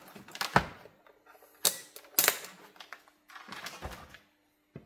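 Irregular sharp clicks and knocks, about six in all, as multimeter test leads and parts are handled and set down on a workbench.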